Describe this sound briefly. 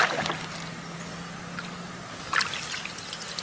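Canoe paddling on calm water: a wooden paddle dipping and pulling through the water.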